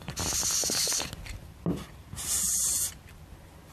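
Handling noise as two resin ball-jointed dolls on stands are picked up and turned round: two short bursts of hissy rubbing, and a single sharp click in between.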